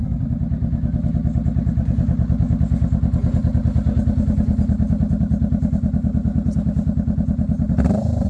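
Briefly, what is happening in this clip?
Honda Rebel 500's parallel-twin engine running through new aftermarket Von and Hans mufflers, mostly at a steady idle.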